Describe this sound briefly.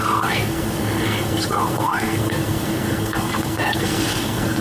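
A man whispering close to the microphone, over a steady low hum.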